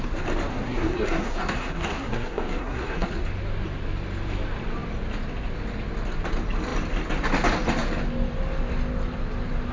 Linsen N. Rd., Taipei City - on the Road
Walking on the Road, Environmental sounds, Traffic Sound, Binaural recordings, Zoom H4n+ Soundman OKM II
Taipei City, Taiwan, 6 February 2014